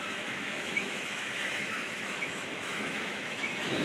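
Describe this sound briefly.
Double-stack intermodal well cars rolling past: a steady rumble of steel wheels on rail with frequent wheel clacks and brief, faint wheel squeals.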